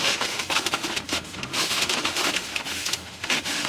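Paper takeout bag crinkling and rustling as hands open it and dig inside, in irregular crackles, over a steady low hum.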